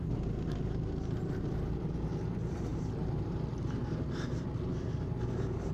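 Go-kart engine running steadily at speed, heard from on board the kart, a dense low drone with no pauses.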